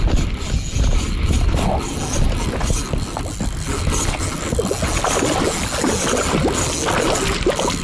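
Irregular light clicks and knocks over a low, steady rumble of wind.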